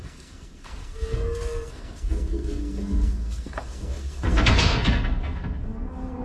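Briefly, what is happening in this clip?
Cattle mooing in a calving pen.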